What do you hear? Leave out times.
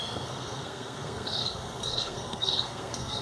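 Birds chirping.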